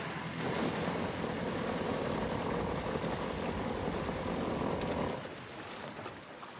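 Small jet boat's engine running with a steady drone, which drops away abruptly about five and a half seconds in, a sign of something caught in the jet.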